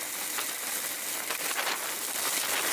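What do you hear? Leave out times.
Bicycle tyres crunching and crackling over a loose gravel road, picked up by a bike-mounted camera as a dense patter of small clicks.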